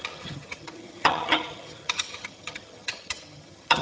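Hand tools working on metal in an engine bay: a series of irregular sharp metallic clicks and clinks, the loudest about a second in and again near the end.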